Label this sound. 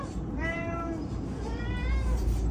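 cat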